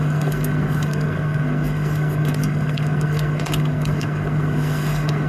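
A few faint clicks and rubbing sounds of a leather watch strap being threaded and buckled around a wrist, the clearest a quick double click about two-thirds of the way in, over a steady low electrical hum.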